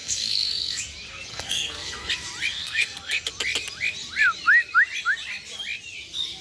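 Caged songbirds chirping and whistling, with a run of about five quick, loud, looping whistled notes about four and a half seconds in, and a few sharp clicks shortly before it.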